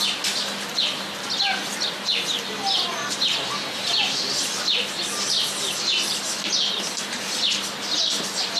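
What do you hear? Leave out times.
Small birds chirping continuously.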